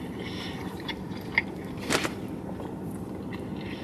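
A man chewing a mouthful of cheesesteak: faint mouth sounds with a few small clicks, the strongest about two seconds in, over a steady low hum.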